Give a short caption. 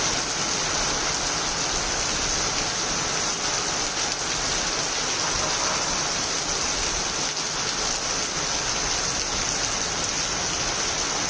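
Rain falling steadily on wet cobblestones, a dense, even hiss of drops.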